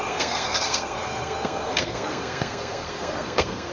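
A car door slamming shut with one sharp bang about three and a half seconds in, over steady outdoor background noise; a lighter knock comes about two seconds in.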